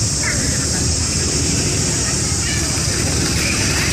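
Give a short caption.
Steady high-pitched insect chorus over a low rumble.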